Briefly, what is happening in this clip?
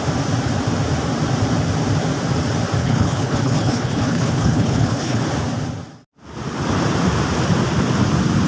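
Small waterfall in a rocky stream, its white water rushing steadily.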